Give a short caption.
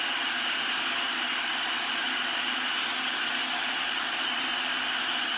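Bosch MCM3501MGB food processor running steadily, blending scooped avocado and lime juice into a smooth avocado butter.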